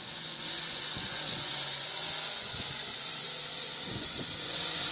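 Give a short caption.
Home-built 700 mm quadcopter's motors and propellers buzzing as it hovers and comes down to land.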